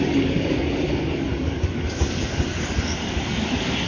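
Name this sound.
steam train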